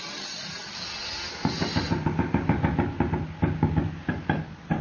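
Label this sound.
hammer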